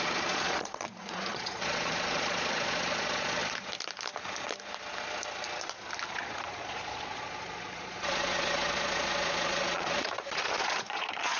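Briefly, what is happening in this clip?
Plastic toys and objects being crushed under a slowly rolling car tyre: clusters of sharp plastic cracks and snaps over the steady hum of the idling car. The background changes abruptly several times between short clips.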